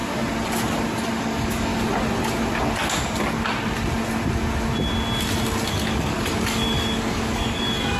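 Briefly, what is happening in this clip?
Mack rear-loader garbage truck running with a steady hum while scrap plywood and wood pieces are thrown into its rear hopper, clattering and knocking.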